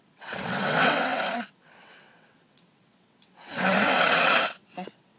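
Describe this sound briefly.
A person snoring loudly.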